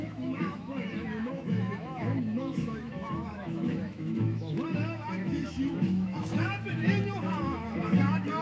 Lisbonne, Portugal - Feira da Ladra: flea market
Feira da Ladra: flea market that takes place every Tuesday and Saturday in the Campo de Santa Clara (Alfama)